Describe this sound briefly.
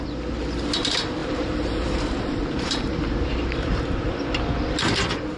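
An engine running steadily while a grain auger is moved into position, with a few sharp metal clanks and knocks.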